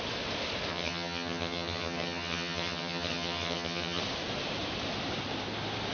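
Fast-flowing floodwater rushing and surging over a concrete walkway edge, a steady wash of water noise at an even level.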